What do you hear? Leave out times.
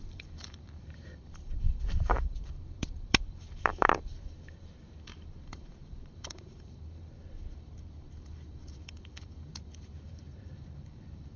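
Acorns being cracked open with a hand-held cobble hammerstone on bare rock, and their shells peeled apart by hand: scattered sharp cracks and clicks.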